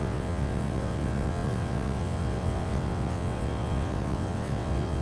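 CNC ball diamond-cutting machine running: a steady motor hum under an even hiss, with no separate cutting strikes standing out.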